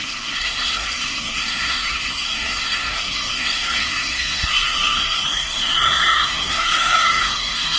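Magnorail drive motor and its cogs running, a steady whine whose pitch wavers slowly up and down. It is the motor noise the layout's builder calls a noticeable problem.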